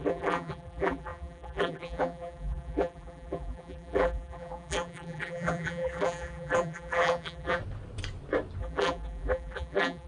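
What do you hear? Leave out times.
Close-miked chewing of crispy pork cartilage fried rice.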